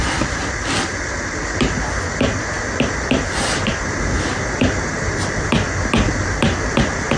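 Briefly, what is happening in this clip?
Apple Pencil's plastic tip tapping on the iPad's glass screen as short brush strokes are laid down.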